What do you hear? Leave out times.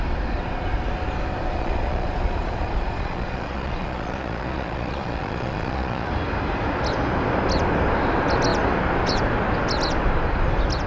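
Airbus A320 jet engines running as the airliner rolls slowly along a wet runway.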